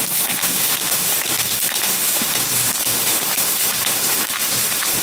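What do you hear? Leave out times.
Husky gnawing on a bone held between its paws.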